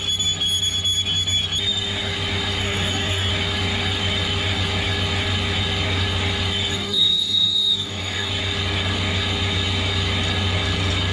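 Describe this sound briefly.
Colchester lathe turning slowly while a boring tool cuts into a cast-iron brake disc, with a low hum under a steady high-pitched squeal.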